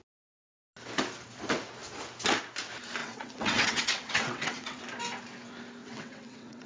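A scuffle on a bed: irregular thumps, knocks and rustling of clothing and bedding as bodies thrash about, starting after a brief dropout about half a second in.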